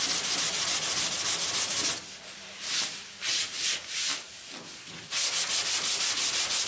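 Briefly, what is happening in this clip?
Hand block-sanding of FeatherFill G2 primer with 220-grit paper.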